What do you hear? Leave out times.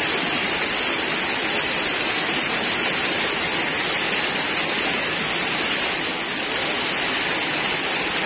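Steady rushing hiss of a streamside outdoor ambience.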